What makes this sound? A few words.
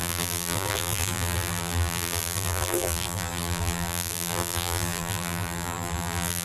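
landscape fabric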